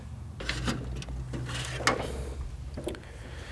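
Several clicks and clunks as the car's hood latch is released and the hood is raised, over a steady low hum in the shop.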